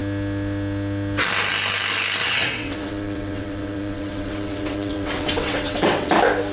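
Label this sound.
welder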